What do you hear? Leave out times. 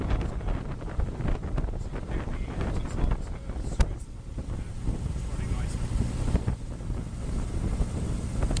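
1924 Bullnose Morris Cowley's four-cylinder engine running steadily as the car drives along the road, heard from inside the open tourer with wind buffeting the microphone. There are a couple of brief clicks or knocks.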